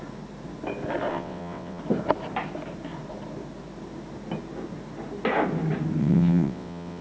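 Syringe drawing lavender oil up through a thin tube from the neck of a glass bottle: a few small clicks, then a louder rough gurgling suck near the end as liquid and air are pulled into the syringe.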